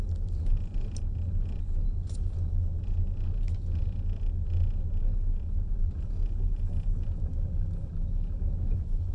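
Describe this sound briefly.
Passenger train running: a steady low rumble of the carriage rolling on the rails, with a few faint clicks.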